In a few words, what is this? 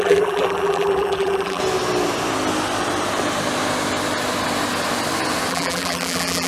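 motorboat engine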